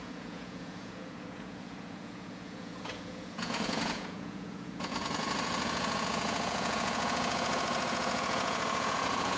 Soundscapes > Urban
A pneumatic drill on a building site, recorded from a second story window via Zoom H2n. The drill runs in short bursts, breaking up concrete, a small cement mixer runs in the background. The drilling stops briefly, before continuing.